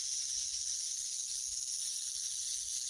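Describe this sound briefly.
Timber rattlesnake rattling its tail without a break, a steady high-pitched buzz: its defensive warning.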